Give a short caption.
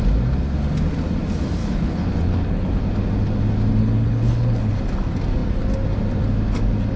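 Car engine and road noise heard from inside the cabin: a steady low hum while stopped.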